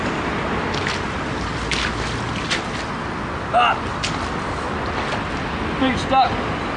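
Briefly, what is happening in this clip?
Open-air ambience over a waterlogged field.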